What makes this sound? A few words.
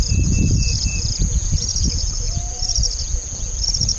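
insects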